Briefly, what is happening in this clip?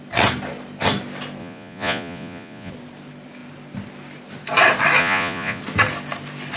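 A filleting knife cutting along the backbone of a sea bream: scattered quiet crunches and clicks, about a dozen, as the blade works over the bones.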